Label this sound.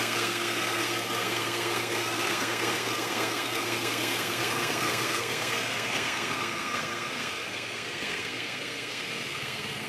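car engine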